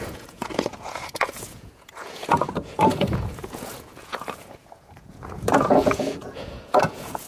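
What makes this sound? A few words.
firewood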